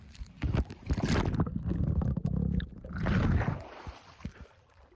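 Pool water splashing and sloshing right over a phone's microphone as the phone is dunked. It is loud from about a second in until nearly four seconds in, then dies away.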